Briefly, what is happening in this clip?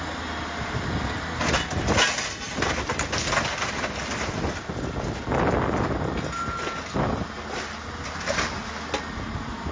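Hydraulic orange-peel grapple crushing and tearing the sheet-metal cab of a wrecked truck: repeated crunches, bangs and scrapes of metal, with a few short metallic squeals, over the steady low running of the grapple machine's engine.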